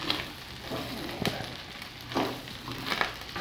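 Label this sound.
frying food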